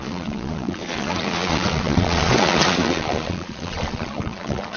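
Wind buffeting the microphone over water washing and splashing along the hull of a small Scamp sailboat running downwind through choppy water. The rush swells about two seconds in.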